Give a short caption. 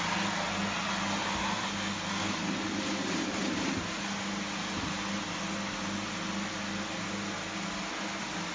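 Floor-cleaning machines working a wet slate tile floor: a rotary scrubbing machine and a vacuum extraction unit run with a steady motor hum under a loud hiss.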